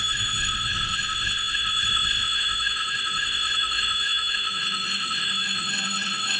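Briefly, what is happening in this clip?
Electric warning bell of a Russian level crossing ringing continuously and evenly, signalling that a train is approaching.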